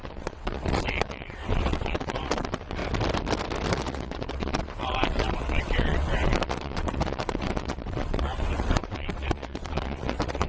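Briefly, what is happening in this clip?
Wind buffeting the microphone from a moving car, with a heavy, uneven low rumble and faint voices now and then.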